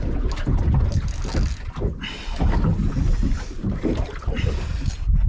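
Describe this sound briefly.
Wind buffeting the microphone over the noise of a boat at sea.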